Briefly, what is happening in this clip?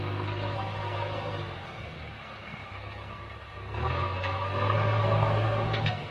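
JCB backhoe loader's diesel engine working under load.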